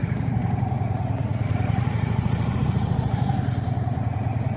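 Touring motorcycle engine running at low revs with a steady, rapid pulsing as the bike weaves slowly through the cones at walking pace. The pitch rises and dips slightly with small throttle changes.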